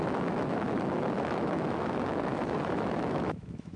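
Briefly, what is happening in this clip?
Loud, steady wind buffeting the microphone aboard a small sailboat under sail.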